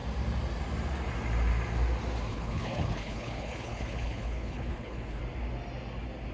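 Steady low rumble of road traffic, swelling slightly about one and a half seconds in.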